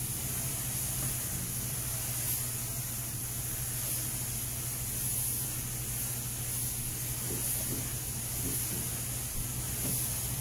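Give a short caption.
Gravity-fed paint spray gun with a 1.8 mm tip hissing steadily as it sprays two-pack primer onto a car's rear quarter panel.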